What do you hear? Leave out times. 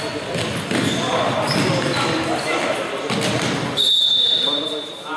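Futsal game in a large sports hall: the ball thudding on the wooden floor, players calling out and footsteps, all with a hall echo. Several short high squeaks, typical of shoes on hardwood, come through at intervals.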